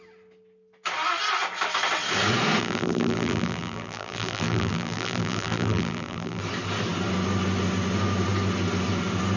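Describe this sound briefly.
1977 Ford XC Falcon's 351 Cleveland V8 with a 750 Holley carburettor cranked over by the starter in two spells.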